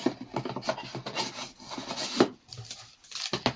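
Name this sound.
cardboard box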